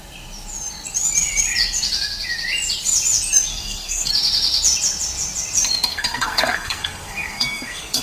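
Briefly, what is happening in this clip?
Small songbirds chirping and trilling in quick high phrases throughout. A few light clinks and taps stand out.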